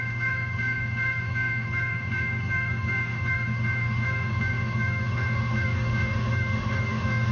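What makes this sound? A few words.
crossing bell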